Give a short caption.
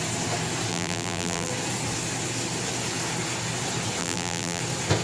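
Bathtub tap running steadily, filling the tub with water.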